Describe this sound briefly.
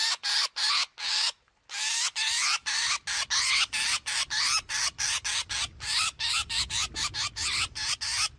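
Drongo calls as a flock-summoning lure recording.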